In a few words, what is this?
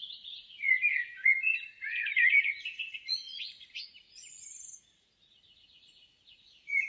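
bird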